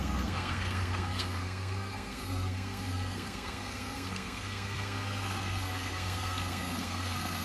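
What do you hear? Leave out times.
Diesel engines of heavy earthmoving machinery running steadily.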